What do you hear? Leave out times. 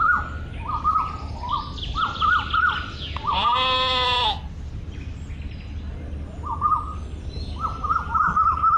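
Farm ambience.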